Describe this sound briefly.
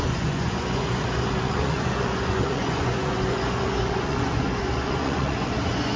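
JCB backhoe loader's diesel engine running steadily while the machine is driven, heard from inside the cab.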